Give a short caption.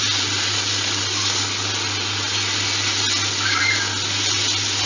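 Minced beef sizzling steadily in a hot frying pan, stirred with a wooden spoon, over a steady low hum.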